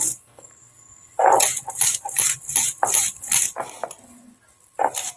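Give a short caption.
A stone roller crushing and grinding garlic cloves on a stone slab (sil-nora).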